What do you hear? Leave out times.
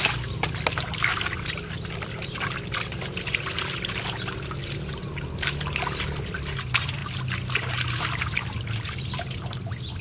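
Water pouring from a scoop and splashing in an aluminium basin as raw pork belly is rinsed and scrubbed by hand, coming in irregular bursts of sloshing and trickling.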